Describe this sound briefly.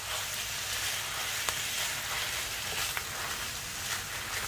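Minced beef and chopped onions sizzling as they fry in a pan while a spatula stirs and breaks up the meat.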